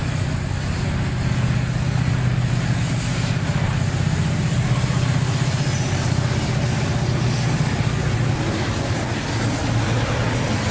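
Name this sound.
freight train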